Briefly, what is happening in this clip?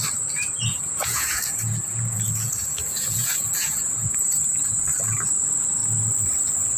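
A steady, high-pitched insect chorus, with faint scattered rustles and soft footsteps through brush.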